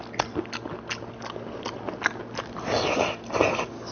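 Close-miked eating and food-handling sounds from spicy braised goat head meat: a run of sharp wet clicks and smacks, then two louder crackling, rustling bursts near the end as plastic-gloved fingers work the meat.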